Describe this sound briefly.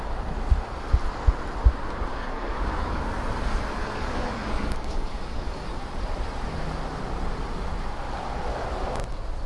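Steady rushing noise of road traffic and wind.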